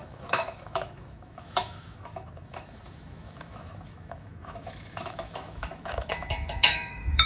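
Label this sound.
socket wrench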